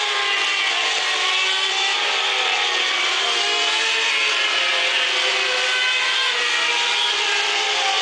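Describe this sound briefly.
Several 2011 Formula One cars' high-revving 2.4-litre V8 engines passing through the corners one after another, their overlapping pitches rising and falling with acceleration, braking and gear changes.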